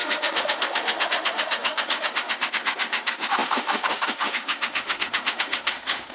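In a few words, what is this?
drywasher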